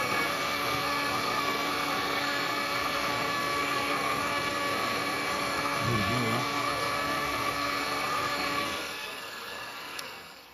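Small electric motor running at a steady high whine, then switched off about eight and a half seconds in and winding down, its pitch falling as it slows.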